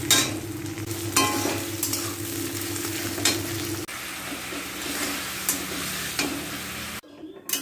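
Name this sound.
frying pan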